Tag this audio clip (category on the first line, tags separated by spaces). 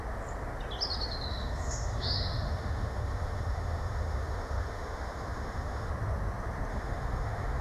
Soundscapes > Nature
meadow raspberry-pi nature field-recording phenological-recording alice-holt-forest natural-soundscape soundscape